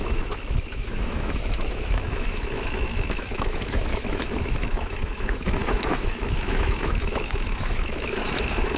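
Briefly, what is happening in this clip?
Mountain bike riding fast down a downhill dirt trail: a steady, loud rush of wind and tyre noise, with frequent rattles and knocks from the bike.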